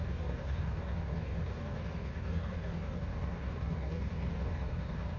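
Engine of a caged tour vehicle idling steadily while stopped: an even, pulsing low rumble.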